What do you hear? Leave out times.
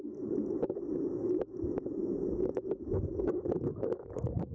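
Muffled underwater noise picked up by a camera in a waterproof housing: a steady, dull rush with many scattered sharp clicks and knocks.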